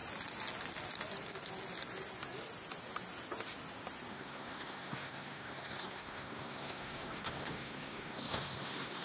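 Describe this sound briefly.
Chicken breast sizzling on a hot gas grill's grate: a steady high hiss with scattered crackles and pops.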